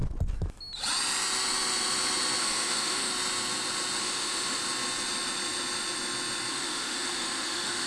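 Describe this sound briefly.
Cordless drill boring holes through steel angle-iron coping.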